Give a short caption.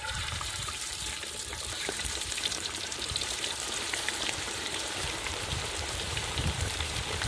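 Marinated chicken pieces deep-frying in hot oil: a dense, steady sizzle with many small crackling pops.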